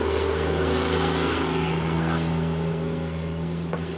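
A steady low mechanical hum made of several steady tones, fading slightly near the end.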